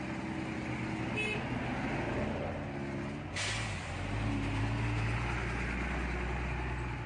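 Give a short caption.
Diesel engine of heavy earthmoving machinery running, its pitch rising and falling as the revs change.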